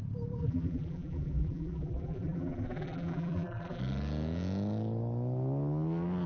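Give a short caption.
A car engine revving up and falling back repeatedly.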